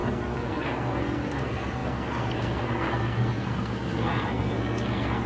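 Steam locomotive working in the distance as it approaches, its exhaust chuffing slowly, roughly once a second, over a steady low rumble.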